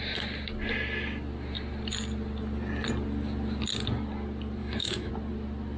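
Hand work on a metal snowmobile carburetor rack: scattered light metallic clicks and taps, with the sharpest two about three and a half and four and a half seconds in, and a short rustle about half a second in, as a rack screw is turned in with a hand tool.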